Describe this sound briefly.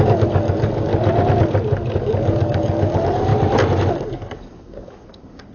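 Singer electric sewing machine stitching, a fast, even needle rattle with a motor whine that rises and falls in pitch as the speed changes.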